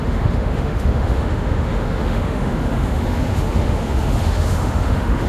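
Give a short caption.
Steady low outdoor rumble with no distinct events, of the kind given by distant road traffic.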